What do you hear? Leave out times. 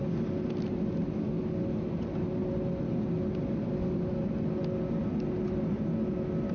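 Steady cabin noise of a Lufthansa Airbus A320 taxiing on its engines: a low rumble with two steady humming tones.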